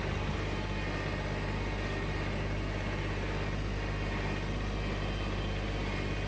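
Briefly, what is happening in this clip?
Kubota compact tractor's diesel engine running at a steady pace as the tractor drives, heard from the operator's seat.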